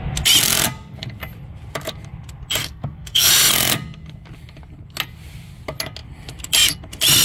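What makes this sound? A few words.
power tool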